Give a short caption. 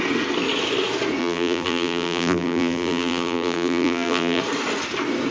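Hand milking a cow: streams of milk squirting from the teats into a bucket already holding milk, a steady splashing of liquid.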